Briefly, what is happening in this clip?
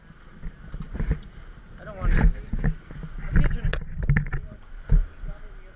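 Water slapping and splashing against a sailing catamaran's hull as it moves through choppy sea, with wind rumbling on the microphone. Irregular sharp knocks and splashes come throughout.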